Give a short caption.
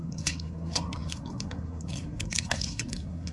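Eurasian tree sparrows pecking and cracking seeds from plastic feeding trays.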